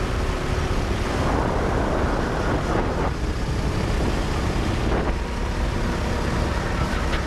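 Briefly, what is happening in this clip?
Rental go-kart engine running at racing speed, its pitch rising and falling as the kart accelerates and slows through the corners.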